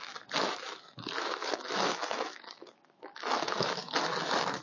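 Hands rummaging through a box of buttons: several bursts of rustling, with short breaks about one and three seconds in.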